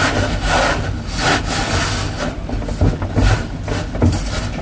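A hand working a crumbly flour-and-milk dough in a stainless steel bowl, with faint rubbing and squishing. A few dull knocks come about three and four seconds in.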